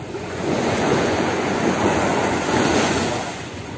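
Surf washing up the beach: a rush of wave noise that swells about half a second in and dies away near the end.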